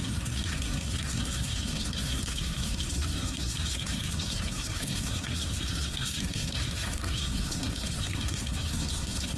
Water: Falls of the Ohio - Falls of the Ohio, Kentucky State Park
Small rock overhang pt.2